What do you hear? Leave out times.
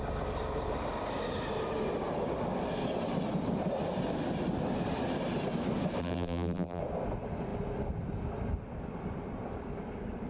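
ČD class 754 diesel-electric locomotive hauling a passenger train past.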